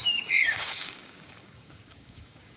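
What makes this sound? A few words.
footsteps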